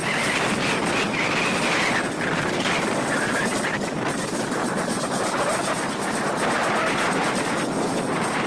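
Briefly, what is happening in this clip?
Summer bobsled running fast down a stainless-steel trough track: a loud, steady rushing rumble of the sled on the metal chute, mixed with wind buffeting the microphone. A higher whine wavers up and down through the run.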